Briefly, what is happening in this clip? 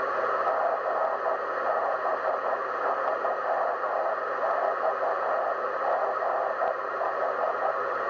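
Yaesu FT-817 receiver audio from a 10 GHz transverter: the Manchester 10 GHz beacon's tone, breaking up rapidly, over steady receiver hiss. It is a rain-scatter signal, reflected off a rain cloud, probably a thunderstorm to the south.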